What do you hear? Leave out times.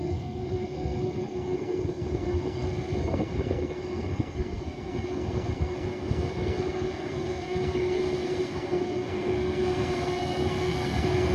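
Claas Jaguar 980 self-propelled forage harvester chopping maize, its cutterhead and blower giving a steady hum over the engine, together with a Fendt 936 tractor pulling a Claas Cargos wagon alongside. The din grows steadily louder as the machines draw nearer.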